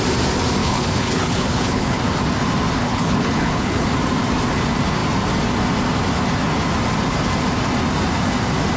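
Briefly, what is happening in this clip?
Heavy diesel farm machinery running steadily at constant speed, a dense even drone with steady whining tones over it.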